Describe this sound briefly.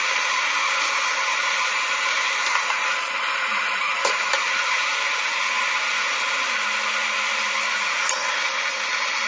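Gas torch flame hissing steadily as it heats a link of a sterling silver chain.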